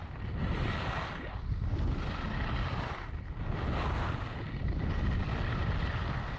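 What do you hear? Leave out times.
Skis carving down a groomed piste.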